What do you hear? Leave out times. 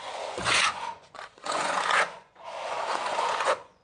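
Steel trowel scraping cement tile adhesive across a rendered cement wall in repeated strokes: a few longer sweeps.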